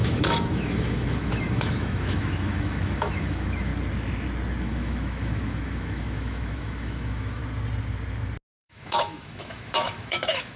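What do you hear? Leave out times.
Metal spatula scraping and clinking against a steel wok as pork is stir-fried, over a low sizzle, in bunches of quick strokes. A low steady rumble lies under the first part.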